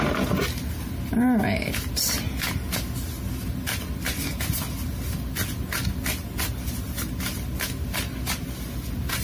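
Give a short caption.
Tarot cards being shuffled and laid down: a scatter of soft snaps and taps.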